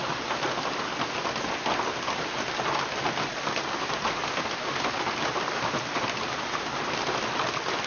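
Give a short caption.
Steady rain falling in rainforest.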